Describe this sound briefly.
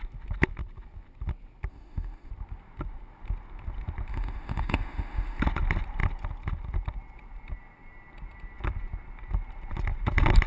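Mountain bike rolling along a dirt trail: tyre noise over dirt with frequent rattling clicks and knocks from the bike, over a low rumble that swells and fades.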